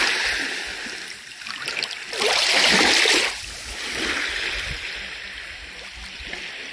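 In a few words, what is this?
waves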